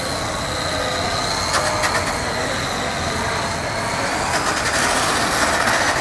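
Electric motor of a 1/4-scale RC motocross motorcycle giving a high, steady whine while it rides on pavement. The pitch rises a little about four to five seconds in, over a steady hiss.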